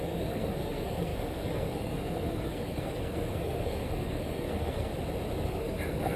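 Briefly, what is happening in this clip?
Steady flight-deck noise of an Airbus A330-300 in flight: an even, unbroken rush of airflow and engine hum, with no change in level.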